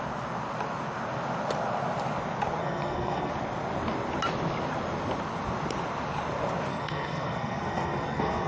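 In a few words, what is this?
softball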